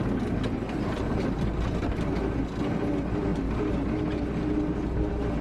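MTZ-82 tractor's four-cylinder diesel engine running steadily as the tractor drives, heard from inside the cab, with scattered clicks and rattles.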